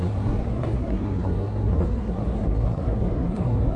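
Steady low rumble of street traffic and running buses.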